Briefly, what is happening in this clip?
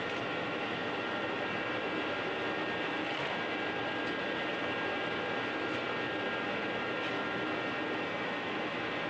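A motor-driven machine running steadily: a noisy hum with several thin, high whining tones held level throughout. A few light clicks come over it.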